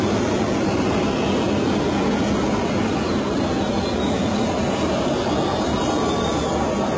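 Airbus A350's Rolls-Royce Trent XWB turbofan engines at climb power after takeoff, a loud, steady jet noise with a deep rumble and no change in level.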